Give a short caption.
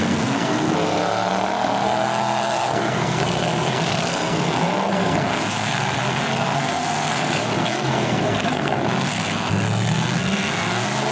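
Several demolition derby cars and pickup trucks running at once, their engines revving up and down over one another as they spin their wheels in the mud and ram each other.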